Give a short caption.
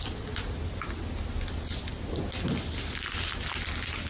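Clear plastic piping bag crinkling and crackling as a hand squeezes foam beads out of it into a glass bowl of slime glue.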